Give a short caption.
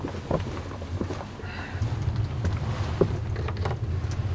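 Wood fire burning in a stone fireplace: irregular crackles and pops over a steady low rumble.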